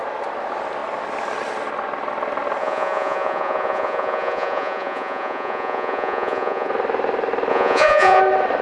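Class 37 diesel locomotive approaching under power, its engine note growing steadily louder. About seven and a half seconds in it sounds its two-tone horn briefly, a high note then a low note.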